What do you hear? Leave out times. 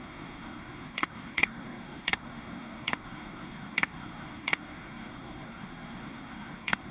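Computer mouse button clicking about a dozen times at irregular intervals.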